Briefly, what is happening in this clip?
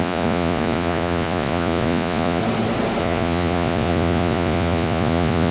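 SEPTA Silverliner V electric multiple-unit railcar standing at the platform with its air-conditioning and auxiliary equipment running: a steady low hum over an even fan-like hiss.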